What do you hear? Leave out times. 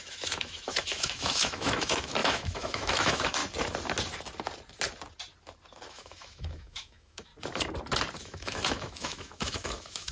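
Folded paper poster being unfolded and handled: irregular paper rustling and crinkling.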